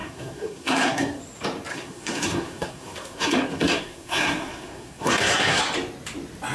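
Metal clanks and rattles from the garage door opener's rail-end hardware being worked loose by hand, along with the steel door panels. There are a string of separate knocks, and the loudest clatter comes about two-thirds of the way through.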